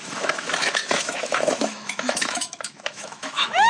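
Rummaging through a bag of belongings: clothes rustling and small objects such as plastic bottles clicking and knocking as they are pulled out and passed from hand to hand. Near the end, a sound of quick rising whoops begins.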